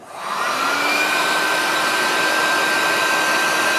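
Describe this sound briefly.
Electric heat gun switched on.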